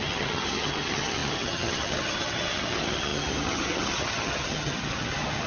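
Airbus A400M's four turboprop engines and eight-bladed propellers running loud as the aircraft flies low past: a steady, dense noise with a deep rumble underneath that cuts off suddenly near the end.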